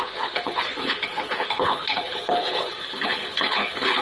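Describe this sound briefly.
Ground tomato sizzling loudly as it hits hot oil and onions in an aluminium pressure cooker.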